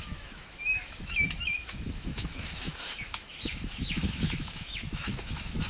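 Leaves and branches of a jackfruit tree rustling and shaking, with irregular low thumps, as ripe jackfruits are pulled off and handed down. A few short bird chirps come about a second in.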